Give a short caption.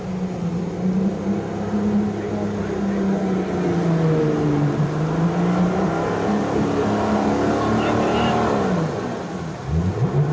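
A four-wheel drive's engine revving hard under load as it drives through deep creek water.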